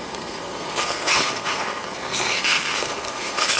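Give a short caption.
Rustling and scraping handling noise from a hand-held camera being moved around a room: a few short scrapes over a low hiss.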